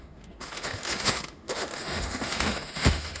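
Tissue paper rustling and crinkling as sneakers are unwrapped and pulled from their shoebox, with a thump about a third of half a second in and a louder one near the end.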